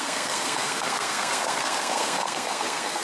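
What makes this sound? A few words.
water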